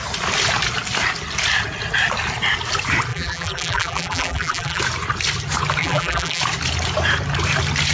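Irregular water splashing and trickling, which cuts off suddenly near the end.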